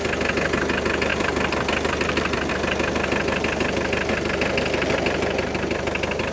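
A 1958 McCormick tractor's diesel engine idling steadily, with an even, fast knock.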